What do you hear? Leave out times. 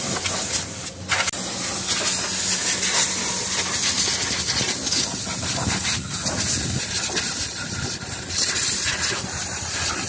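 Compressed-air blow gun with a long nozzle hissing steadily as it blows dust out of an electric forklift's controller compartment and drive motor, with a few brief breaks where the air is cut off.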